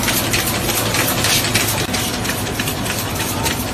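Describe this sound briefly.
Rotary compression-moulding cap machine running at production speed: a steady mechanical hum with fast, even clicking, and moulded plastic caps clattering off the conveyor.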